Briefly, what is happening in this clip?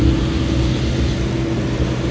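Caterpillar hydraulic excavator's diesel engine running under load while it digs soil: a steady drone with a constant hum and a deep rumble.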